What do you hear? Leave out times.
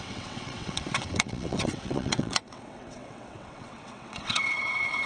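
Heater blower of a VW Golf Mk2 pushing air through the dash vents, with several sharp plastic clicks as the vent controls are worked.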